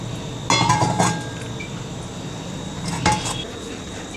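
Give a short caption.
Stainless-steel kitchen vessels clinking and knocking together.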